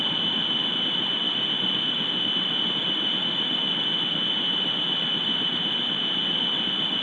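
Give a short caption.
A steady high-pitched whine over a constant hiss, unchanging throughout: the background noise of an outdoor webcam's microphone.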